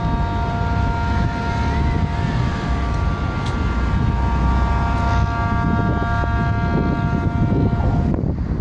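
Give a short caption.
Wind buffeting the microphone, with a low rumbling roar.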